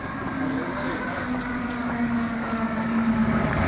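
Euskotren 300-series electric train at the platform: a steady hum holding one pitch, over a low rumble, fading out shortly before the end.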